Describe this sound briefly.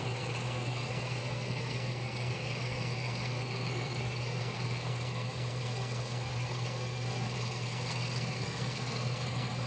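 AG120 rice combine harvester running steadily, its engine and machinery making a constant low hum that holds the same pitch and loudness throughout.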